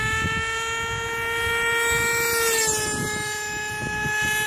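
HPI Savage X 4.6 RC monster truck's single-cylinder two-stroke nitro engine held at high revs, a steady high-pitched whine with tyre rumble beneath. The pitch dips slightly about two and a half seconds in as the truck goes past, and the engine note drops off and stops abruptly near the end.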